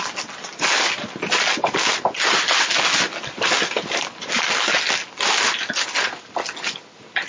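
Clear plastic bag crinkling in quick, irregular crackles as the plush toy inside it is shaken and waved about.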